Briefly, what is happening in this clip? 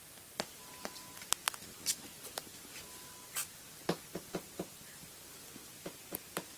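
Four-week-old Pomeranian puppies scuffling and pawing in a pen walled with cardboard boxes.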